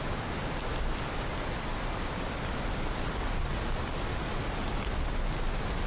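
Steady hiss of light rain falling on the forest leaves, with a low rumble underneath.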